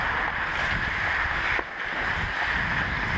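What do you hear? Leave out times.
Wind buffeting the microphone of an action camera worn by a skating ice hockey player, over a steady hiss and scrape of skate blades on the ice.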